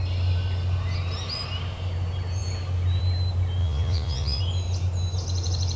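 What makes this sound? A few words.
wild turkey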